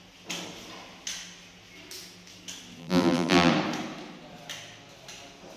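Scattered knocks and thuds, with a louder cluster of bangs about three seconds in, echoing in bare tiled rooms.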